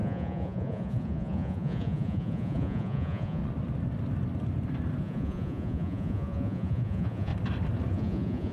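Steady, loud low rumble of motorcycle engines.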